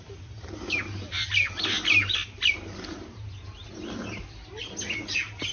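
Hand-milking a cow: milk streams squirting into a steel pail of frothy milk in a steady stroke-by-stroke rhythm, with birds chirping loudly over it in two bursts.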